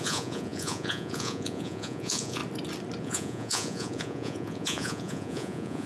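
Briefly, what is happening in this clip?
Close-miked eating of whole fried snapper: irregular crunching and wet mouth clicks as the fish is chewed, over a low steady hum.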